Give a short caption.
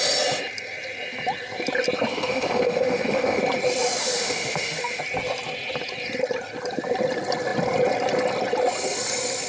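Scuba diver breathing through a regulator underwater.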